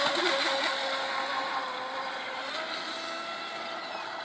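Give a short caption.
Aquacraft SV-27 radio-controlled electric boat running flat out, its electric motor and propeller giving a steady high whine with a hiss of water spray.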